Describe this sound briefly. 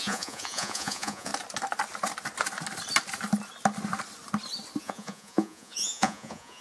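A dog's plastic flower pot toy knocking and clattering as it is dropped, picked up and pushed about, mixed with the dog's paws thudding on a wooden table top and dirt. The knocks come irregularly, a few of them sharp and loud.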